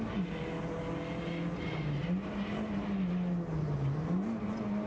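Rally car engine heard from inside the cabin, driven hard along the stage. The revs drop shortly after the start, climb back up, sag near four seconds and then jump up again.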